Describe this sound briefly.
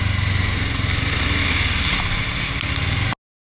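Motorcycle engine running steadily at low, even revs over a steady hiss.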